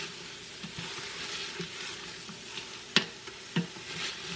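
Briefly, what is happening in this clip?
Wooden spoon stirring onions, garlic, cherry tomatoes and zucchini as they sauté in a stainless steel Instant Pot insert: a steady sizzle with the spoon knocking against the pot.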